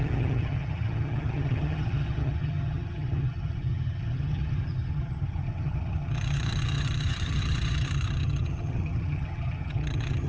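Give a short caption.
Engine and road noise of a vehicle driving through town streets.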